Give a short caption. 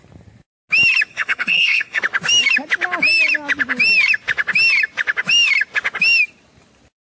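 Female grey francolin calling in three bouts.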